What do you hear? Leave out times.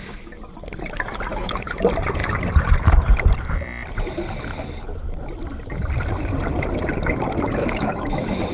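Scuba diver breathing through a regulator underwater.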